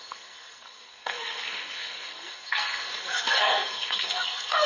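Two sharp knocks about two seconds apart, the louder near the end, with faint voices in between.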